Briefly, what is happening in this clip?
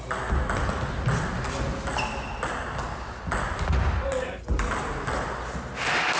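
Table tennis ball being hit back and forth in a rally: a series of sharp, irregular clicks from the ball striking the paddles and bouncing on the table. Voices are heard at times over the rally.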